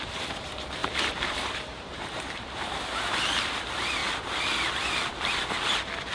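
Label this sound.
hammock fabric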